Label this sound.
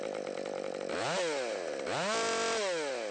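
chainsaw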